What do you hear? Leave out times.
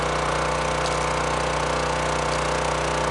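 Small gas engine of a hydraulic log splitter running steadily.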